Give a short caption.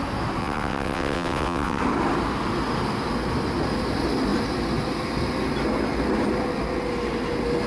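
Trams rolling along street track, running steadily over the rails with road traffic going past.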